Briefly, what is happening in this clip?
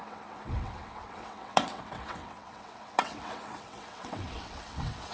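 A wooden spatula stirring sliced sponge gourd and chicken in a pot over a faint sizzle. The spatula knocks sharply against the pot several times, with dull bumps between the knocks.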